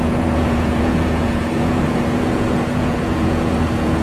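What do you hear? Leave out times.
Steady drone of an Airbus airliner in flight, heard inside the cockpit, with a constant low hum running under it.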